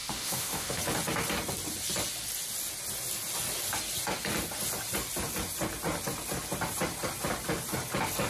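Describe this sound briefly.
Wagyu beef cubes and walnuts frying in a nonstick pan over full heat.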